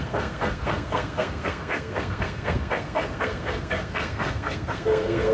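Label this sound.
steam whistle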